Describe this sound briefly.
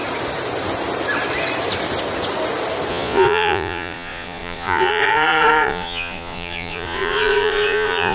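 A run of animal calls. It opens with a few sharp bird chirps.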